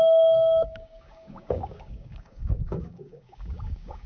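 A steady high-pitched tone that stops abruptly about a second in, followed by low rumbling and scattered knocks.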